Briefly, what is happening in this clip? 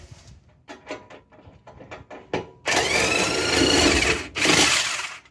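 Electric impact wrench driving the screw of a stock pantograph scissor jack to lower the car, run in three bursts.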